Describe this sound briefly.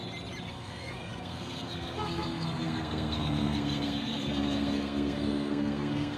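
Hundreds of tordos (blackbirds) chattering together in a roost tree, a dense mass of overlapping chirps and calls. Road traffic passes beneath it.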